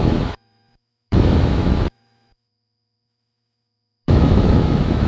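Three bursts of loud engine and wind noise from a Cessna 172 cabin picked up by the headset microphone, each switching on and off abruptly as the intercom squelch opens and closes, with only a faint electrical whine in the gaps.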